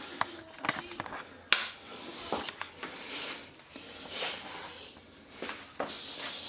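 Handling and movement noise: scattered sharp clicks and knocks, the loudest a little under one and a half seconds in, with several short rustling hisses in between.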